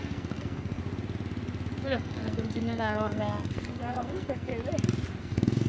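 A small engine running steadily, a low drone with a fast even pulse.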